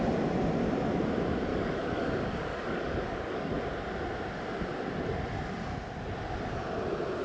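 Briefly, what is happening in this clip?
Ocean surf breaking and washing up the sand.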